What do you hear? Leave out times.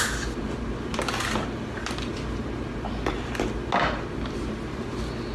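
Kitchen knife chopping carrots on a wooden cutting board: a few scattered sharp knocks.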